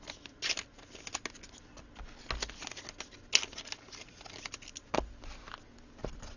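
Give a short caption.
Trading cards and their packaging being handled and gathered up: fairly faint, irregular crinkling and rustling with many small clicks and taps.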